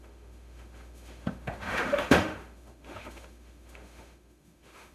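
Side-by-side refrigerator being opened and rummaged: door and shelf clunks and rustling, with a sharp knock a little over two seconds in.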